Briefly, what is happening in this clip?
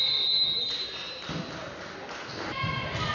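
Basketball bouncing on a hardwood gym floor during play, with indistinct voices echoing in a large hall.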